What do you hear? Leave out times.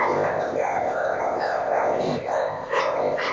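Many shelter dogs barking at once, a continuous din of overlapping barks and yips.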